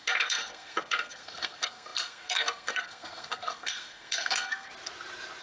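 Irregular metallic clicks and clinks as a wheel brace is worked on a car's loosened wheel nuts, undoing them off an alloy wheel.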